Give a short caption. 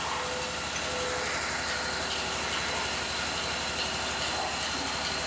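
Metal-spinning lathe running, its hand-held spinning tool pressing and rubbing against the turning aluminium sheet as it is formed over a mandrel into a bucket body.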